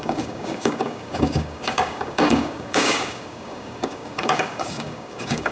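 Light clicks and knocks of the door handle and its linkage rod being worked loose by hand inside the door opening, with two sharper clicks about two and two and a half seconds in.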